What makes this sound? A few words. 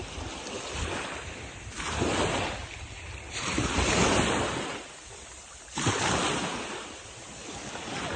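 waves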